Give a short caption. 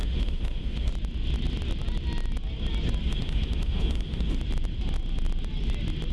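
Cabin noise inside a Boeing 737-800 rolling on the runway after landing: a heavy low rumble from the wheels and airframe with rattling, under a steady high whine from the CFM56-7 engines.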